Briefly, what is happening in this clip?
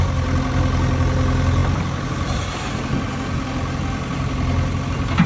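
Engine idling steadily: a low, even drone that swells slightly now and then.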